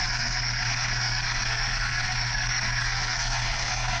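PSB7 spirit box sweeping through radio frequencies, giving out a steady hiss of radio static with a low hum underneath.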